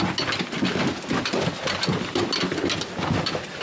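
Footsteps crunching on loose rock and gravel on a mine tunnel floor: a string of short, irregular steps and scuffs.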